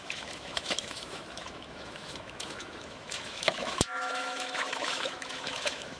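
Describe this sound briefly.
A hooked catfish splashing and thrashing in shallow river water as it is hauled in on a rod and line.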